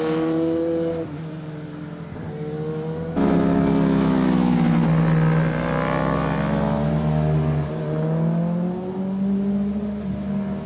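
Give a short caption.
Sport motorcycles accelerating through a bend one after another, their engines revving up and down through gear changes. One of them is a Kawasaki ZX-10R with its inline-four engine.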